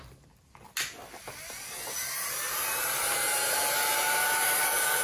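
A couple of light knocks, then a heat gun starts up a little under a second in, its fan rising over about two seconds to a steady blowing with a whine, drying acrylic leather paint on a painted leather case.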